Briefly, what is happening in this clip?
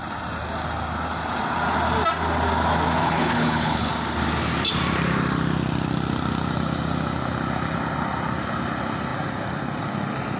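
Diesel buses and trucks passing close by on a highway one after another. Each engine grows louder as the vehicle approaches and drops in pitch as it goes past, with tyre noise, and a horn toots.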